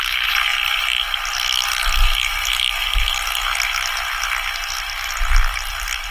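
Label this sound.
water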